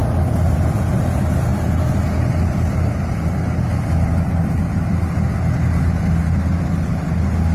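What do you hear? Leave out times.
Yanmar AW70GV combine harvester running steadily under load as it cuts and threshes rice.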